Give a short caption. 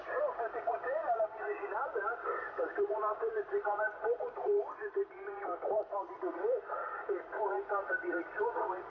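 Single-sideband voice traffic from distant stations on the 27 MHz CB band, heard through a Yaesu FT-450 transceiver's speaker: thin, narrow-band voices talking without a break.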